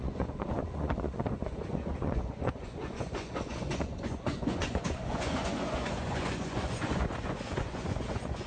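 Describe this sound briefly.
Wheels of a moving MEMU electric train clattering over rail joints.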